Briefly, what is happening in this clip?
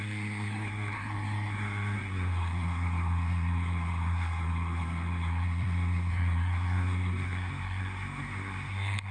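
The engine of a propeller-driven RC model aerobatic plane, heard from a camera mounted on the plane.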